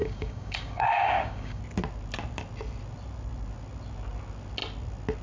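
Someone finishing a cup of instant noodles: light clicks and taps of a plastic fork against the noodle cup, and a loud half-second slurp of the broth just over half a second in, followed by more scattered taps.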